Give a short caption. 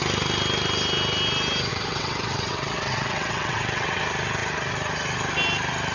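Two power tillers' engines running steadily with an even low chugging beat while the tillers cultivate soil between crop rows.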